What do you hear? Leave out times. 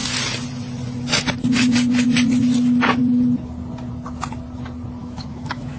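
A string of short kitchen sounds.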